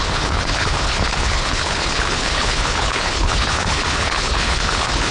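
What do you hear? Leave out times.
Monsoon rain falling steadily, a dense hiss dotted with many small drop impacts.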